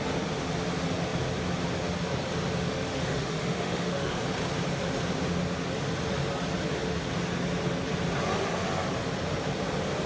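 Formula 1 cars' turbocharged V6 hybrid engines running as the field pulls away from the starting grid, heard as a loud, steady, dense drone.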